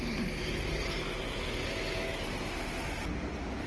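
Articulated hybrid city bus driving past close by, a steady running noise over road traffic.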